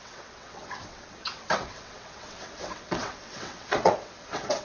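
A Dalmatian puppy's claws clicking and tapping on a laminate wood floor as it walks about: scattered short, irregular taps, the loudest about four seconds in.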